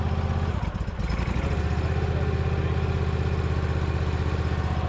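Barreto 30-SG stump grinder's engine running steadily. About a second in, the sound briefly dips and shifts as the cutting wheel is engaged, and the engine then runs on with a higher whine from the spinning wheel added.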